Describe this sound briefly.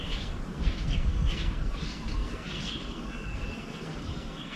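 Several small birds chirping and calling in short, scattered high notes, overlapping throughout.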